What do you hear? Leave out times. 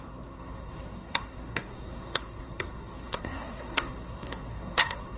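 Metal rolling pin rolling dough on a floured granite counter.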